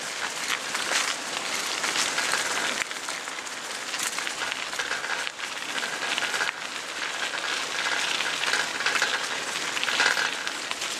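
Steady hiss and crunch of bicycle tyres rolling along a gravel trail, heard from the moving bike.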